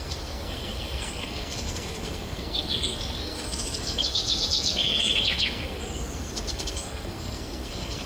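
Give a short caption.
Several forest birds singing and calling over one another in summer, with a steady low rumble underneath.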